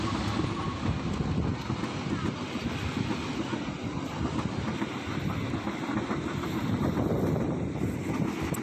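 KA Pasundan passenger train's coaches rolling past at close range: a loud, steady rumble with the clatter of steel wheels on the rails.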